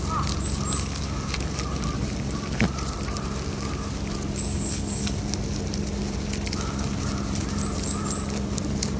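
Rabbits chewing and tearing fresh leaves: a run of small crisp crunching ticks over a steady low hum. Short high chirps, two or three at a time, come in three times, and there is one sharper click about two and a half seconds in.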